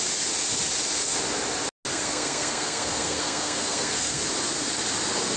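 Steady rushing hiss of outdoor noise with a faint steady hum through part of it; the sound drops out completely for a moment about one and a half seconds in.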